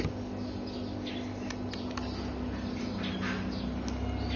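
A sharp knock right at the start, then a few short, faint bird chirps over a steady low hum.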